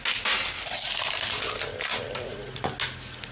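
Hands handling and sliding a crocheted cotton cord across a tabletop: a run of light clicks and taps, with a brief soft rustling drag about half a second in.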